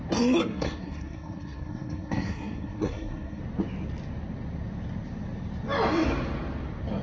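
A man coughing after exhaling a lungful of smoke: a sharp cough about half a second in, a smaller one a couple of seconds later, and a longer cough near the end, over a steady low rumble.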